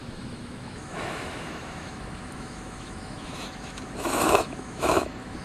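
A person slurping ramen noodles: three short, noisy slurps about four, five and five and a half seconds in, the first the longest, after a softer one about a second in.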